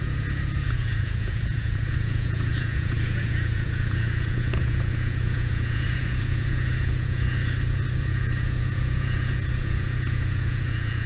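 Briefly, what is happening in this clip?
Motorcycle engine running steadily while riding.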